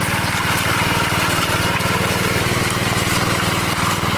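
Small single-cylinder petrol engine of a concrete power trowel running steadily at a fast, even beat, cutting off suddenly near the end.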